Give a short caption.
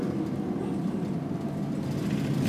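Cabin noise inside a moving TransJakarta city bus.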